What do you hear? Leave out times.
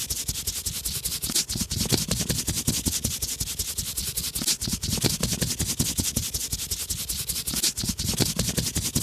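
Paintbrush rubbing over paper: a steady, scratchy brushing made of many small strokes.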